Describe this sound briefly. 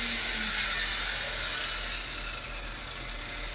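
Corded circular saw spinning down after a cut through plywood.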